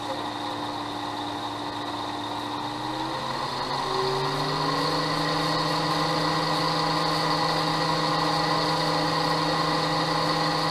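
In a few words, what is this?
cooling fan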